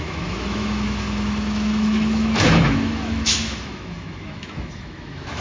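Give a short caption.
Rear-load garbage truck (Peterbilt 348 with an EZ-Pack Goliath body) at work.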